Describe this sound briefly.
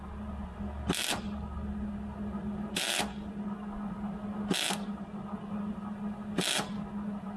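Electric arc welder struck in short bursts.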